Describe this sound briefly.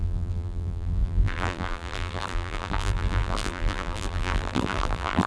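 Footsteps of hiking shoes on a snow-dusted rocky trail, a quick run of steps, with a low wind rumble on the microphone underneath.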